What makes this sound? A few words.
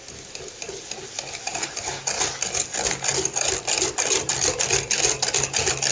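whisk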